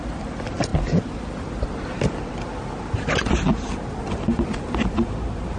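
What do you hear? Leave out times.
Close, irregular thumps and scuffs from feet in socks stepping on dry dirt and from the phone being handled, over a steady outdoor background hiss.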